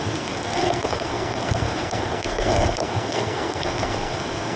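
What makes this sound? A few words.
clicks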